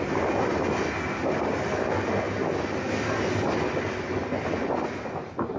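Iron ore train's steel wagons rattling and clanking continuously as the train rolls along the track.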